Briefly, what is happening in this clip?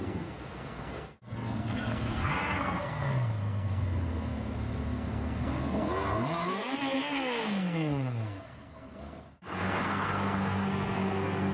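A run of short supercar clips joined by sudden cuts: a Lamborghini Aventador's V12 and an Audi R8 Spyder's engine among them, each revving up and down and shifting gear as the cars pull away, with the pitch swooping up and falling back several times.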